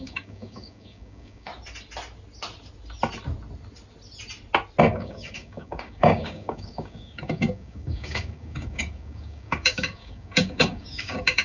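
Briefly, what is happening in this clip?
Sharp metallic clinks and ticks of a spanner working the screws of a crankcase-splitting puller on a two-stroke motorcycle engine, as the cases are drawn apart. A dozen or so loud clinks come at irregular spacing.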